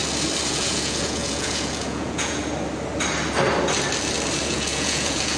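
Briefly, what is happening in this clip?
Robotic arc-welding torches welding steel scaffolding plank frames.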